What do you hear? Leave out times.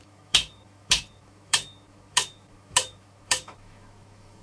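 Torque screwdriver set to 1.6 Nm clicking over as its clutch slips at the set torque, tightening a model engine's glow plug.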